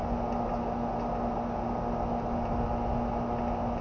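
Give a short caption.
Steady mechanical hum with a constant low tone, even and unchanging throughout.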